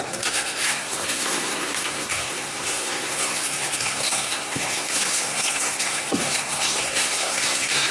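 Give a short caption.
Kitchen knife cutting a raw whole chicken apart at the joints on a wooden chopping board: steady scraping and cutting noise, with a few sharp knocks of the blade against the board.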